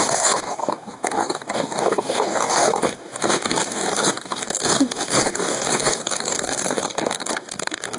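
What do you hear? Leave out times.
Crinkly plastic packaging and a foil blind bag being torn open and handled.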